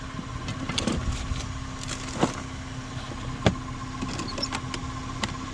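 Plastic rolling toolbox being handled and shut: knocks and clicks of its lid and latches, with two sharp knocks, the louder about three and a half seconds in as the lid closes, over a steady engine hum.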